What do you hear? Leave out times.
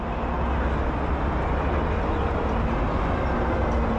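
Forklift engine running, its speed rising and falling as the forklift manoeuvres, with a few short knocks.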